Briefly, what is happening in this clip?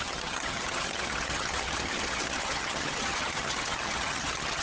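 Heavy rain falling steadily, a dense hiss with many close drops tapping sharply.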